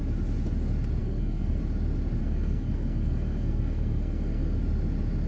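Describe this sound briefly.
Vehicle engine idling steadily while stopped, a low even sound, with a few faint clicks scattered through.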